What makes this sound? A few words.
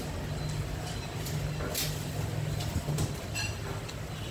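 traffic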